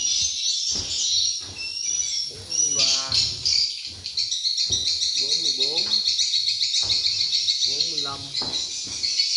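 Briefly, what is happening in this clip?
Swiftlet calls: a dense, high, rapidly pulsing chirring that runs on with a few brief dips, with shorter twittering chirps over it.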